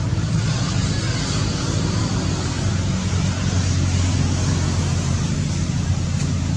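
Steady low engine rumble with a hiss over it, a little louder in the middle.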